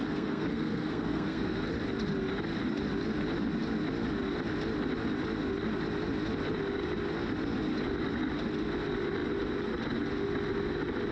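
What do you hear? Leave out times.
Off-road trophy truck's engine running at speed, its note wavering up and down without a break, over a continuous rush of noise and a thin steady high whine.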